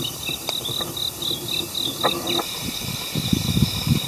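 An insect calling steadily in a high-pitched pulsed chirp, about five pulses a second, more even toward the end. Low rumbling thumps come in during the last second or so.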